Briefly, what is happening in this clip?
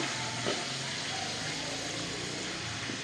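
Water poured from a steel mug into an aluminium pot of simmering potato masala, over a steady hiss.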